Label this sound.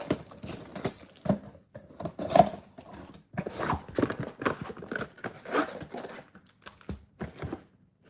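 packaging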